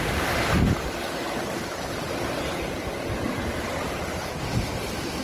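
Sea surf washing against shore rocks, a steady rush, with wind buffeting the microphone and one brief low thump a little under a second in.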